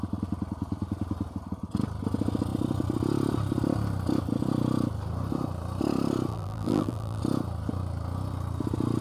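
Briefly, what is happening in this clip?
Motorcycle engine on a ride over a rough dirt trail, the engine pitch rising and falling as the throttle is opened and closed.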